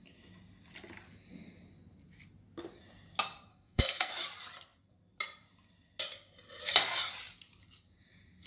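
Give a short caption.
Metal ladle clinking and scraping in an aluminium pressure cooker full of vegetables and water, in a run of short strokes.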